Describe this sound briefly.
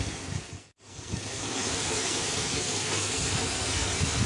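Minced mutton sizzling in hot oil in a frying pan, a steady hiss.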